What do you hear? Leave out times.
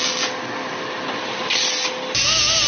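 Two short hissing bursts of tack welding.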